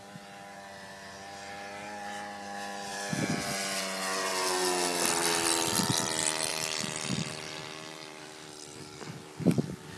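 O.S. 52 four-stroke glow engine of an RC model plane flying a pass. The engine note swells to its loudest about halfway through, then drops in pitch and fades as the plane flies away.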